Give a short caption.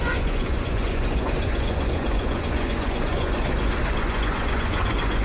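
Steady, loud, deep rumbling noise of heavy trucks in a truck yard.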